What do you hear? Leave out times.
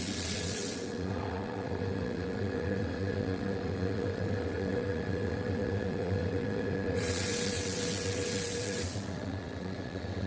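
A steady machine hum.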